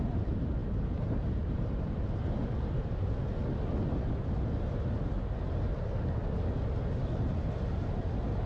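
Rushing wind hitting the microphone of a camera carried on a bicycle moving at speed, a steady loud rumble. With no wind to speak of, it comes from the riding speed.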